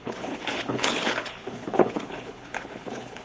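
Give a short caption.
Plastic shrink wrap being peeled and pulled off a cardboard board-game box, crinkling and crackling in irregular rustles, with a few sharper crackles and hands sliding and knocking on the box.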